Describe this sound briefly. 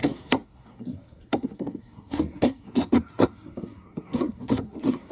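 Knife chopping onions on a wooden cutting board.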